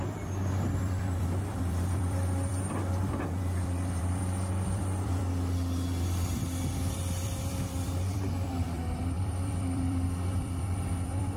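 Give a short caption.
Cat excavator's diesel engine running with a steady, loud drone while it digs and loads earth into a dump truck.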